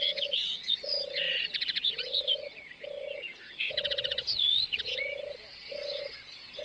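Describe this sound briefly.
Animal calls.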